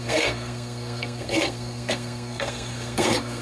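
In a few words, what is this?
metal file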